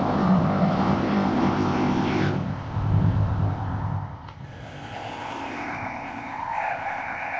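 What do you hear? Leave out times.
Mercedes-Benz SL63 AMG V8.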